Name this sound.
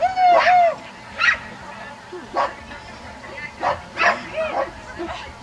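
dog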